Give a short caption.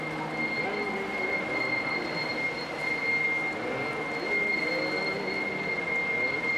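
Ship machinery in a harbour: a steady high-pitched whine over a continuous low rumble.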